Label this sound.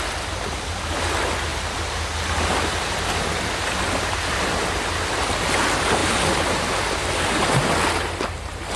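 waves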